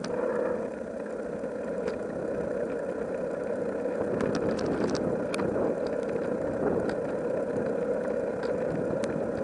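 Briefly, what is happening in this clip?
Riding noise from a bicycle picked up by a handlebar camera: a steady rush of wind and tyre rolling on pavement, with occasional small clicks and rattles from the bike.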